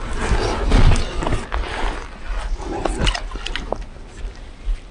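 Crunching and clicking handling noise from a spinning rod and reel being worked, with one loud thump about a second in and a few sharp clicks later on.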